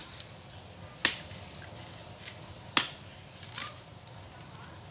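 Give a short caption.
Four sharp chopping strikes of a blade at a coconut palm during the coconut harvest.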